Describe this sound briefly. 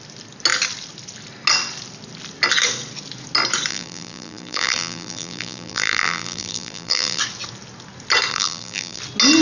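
Two metal forks tossing and mixing cooked instant noodles into a thick sauce on a ceramic plate.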